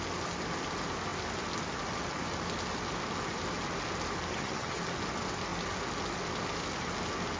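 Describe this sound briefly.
Heavy rain falling, a loud, steady, even hiss with no let-up.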